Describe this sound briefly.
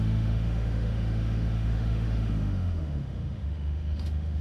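Takeuchi TB016 mini excavator's diesel engine running at raised revs.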